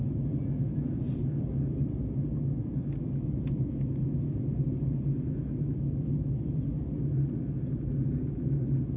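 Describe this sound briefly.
Steady low rumble of jet airliner cabin noise, engines and airflow heard from a window seat during the descent.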